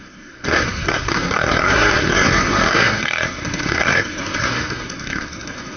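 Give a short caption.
Dirt bike engine revving up and down while being ridden over a rough, rutted trail, with rumble and knocks from the ride on the helmet camera.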